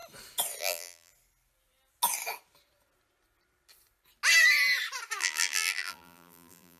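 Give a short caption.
Toddlers shrieking "Ahhh!" and laughing in two loud bursts.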